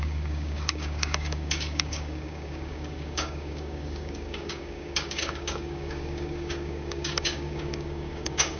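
Wrench working the bolts of an over-the-bar clamp wheelchair wheel lock as they are tightened: scattered light metallic clicks and clinks at irregular intervals, over a steady low hum.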